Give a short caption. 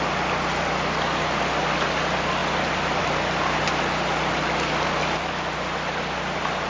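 Flood-swollen river rushing loudly over rapids.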